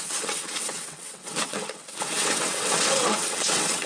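Rustling and crinkling as books and small items are handled and sorted, in irregular bursts that grow louder about two seconds in.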